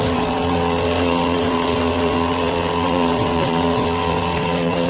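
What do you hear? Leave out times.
Petrol string trimmer engine running steadily at working speed, giving an even, droning hum.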